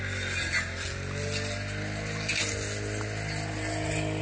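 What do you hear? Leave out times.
Petrol brush cutter's small engine running steadily while cutting grass, its speed dipping briefly a few times, with occasional sharp clicks.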